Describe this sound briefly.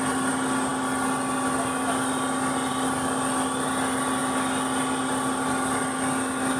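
Sany crane's machinery running steadily with its air conditioning on: an even machine hum with a strong constant low tone.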